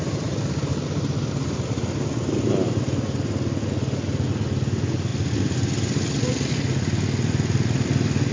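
Truck and motorcycle engines running together in slow traffic, a steady low rumble.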